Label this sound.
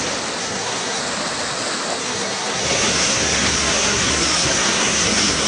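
stream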